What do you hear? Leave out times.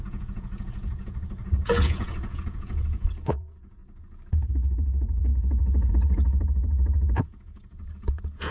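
Engine running steadily with a low hum.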